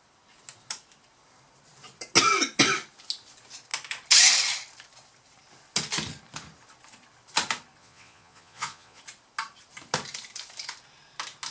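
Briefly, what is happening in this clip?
Parts of a water-damaged laptop being handled and pried apart by hand: scattered small clicks and taps of plastic and metal, with a few short, louder scraping sounds.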